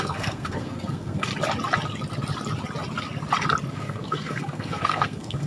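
Water trickling and splashing around a wet cast net being handled in shallow water, with short splashes every second or so.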